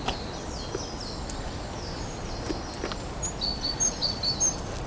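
A small songbird singing: a run of short, high chirps and brief falling notes over faint background noise.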